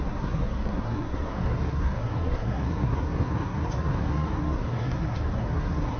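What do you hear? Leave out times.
Tram's running noise heard from inside the car: a steady low rumble with a faint whine.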